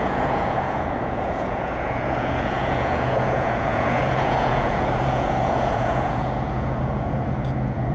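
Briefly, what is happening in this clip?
Wind rushing over an action camera's microphone, with tyre and road noise, while riding a bicycle along a sidewalk; the rushing swells and eases in waves.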